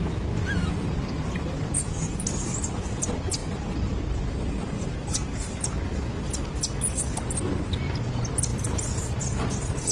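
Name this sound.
animal calls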